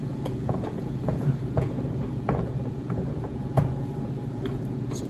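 A screwdriver prying at the seam of a two-stroke snowmobile engine's aluminium crankcase, making a scatter of light metal clicks and taps as the halves are worked apart. A steady low hum runs underneath.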